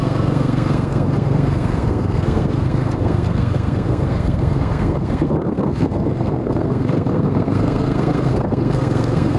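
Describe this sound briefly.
Motorcycle engine running steadily while being ridden.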